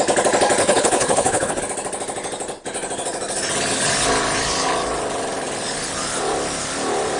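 Bajaj Pulsar 150's single-cylinder twin-spark engine, freshly rebuilt with a new block kit, cranked on the electric starter and catching at the first try, then running loud with a fast even pulse and no silencer fitted. Its note dips briefly about two and a half seconds in, then runs on.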